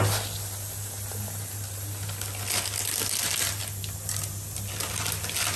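Plastic noodle-packet or sauce-sachet wrapper crinkling as it is handled. There is a short thump just after the start, then two clusters of sharp crackles, about two and a half seconds in and again near the end.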